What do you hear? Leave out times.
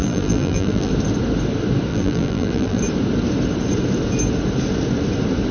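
Steady low rumble of a car's engine and tyres on the road, heard from inside the cabin while driving slowly in town traffic, with a few faint clicks and rattles.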